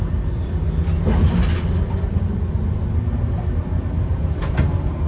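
Streetcar running along its track, heard from the driver's cab: a steady low rumble, with a short hiss about a second in and a couple of sharp clicks near the end.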